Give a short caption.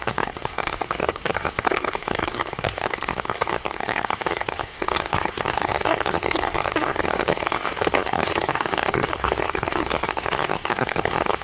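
Heavy rain falling, a dense steady hiss full of close drop hits.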